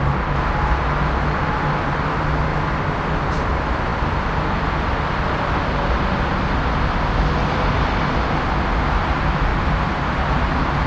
Binaural ambience outdoor alley patio next to highway
8.5 minutes of sitting on a patio next to busy I-35 at night. 'Binaural'-esque rig using micbooster clippy lavs stuck into silicone ears into a Zoom H6.
primo, street, field-recording, micbooster, cars, road, street-noise, alley, interstate, binaural, turnpike, city-noise, overpass, noise, ambience, wind, em272, stereo, urban, patio, highway, traffic, city, clippy, outdoor